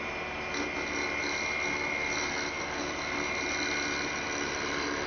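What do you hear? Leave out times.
Wood lathe running with a roughing gouge taking light cuts on a spinning wooden spindle blank, turning the corner off it. A steady motor hum runs under a cutting hiss that swells and eases as the gouge moves along the wood.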